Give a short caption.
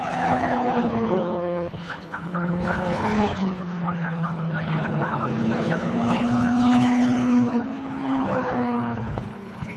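Peugeot 206 GTi race cars' four-cylinder engines running hard as a pack of cars comes through a corner and past. Several engine notes overlap, rising and falling in pitch over and over as the cars lift, brake and accelerate.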